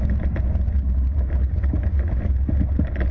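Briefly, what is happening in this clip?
Hobie 20 catamaran at speed: water rushing and spraying along the hulls, with many short slaps, over a loud steady low rumble.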